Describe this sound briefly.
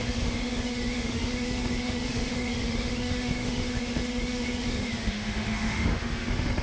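Drone propellers humming steadily over wind noise on the microphone.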